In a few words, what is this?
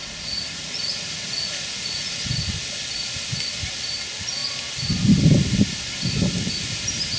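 cricket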